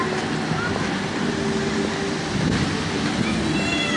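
Outdoor background of faint voices over a steady low hum, with a single knock about two and a half seconds in.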